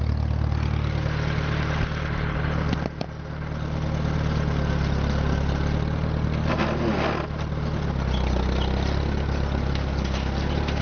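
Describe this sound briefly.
Farmall Super MTA tractor's four-cylinder engine running steadily under load while pulling a side delivery rake, with rattling from the rake.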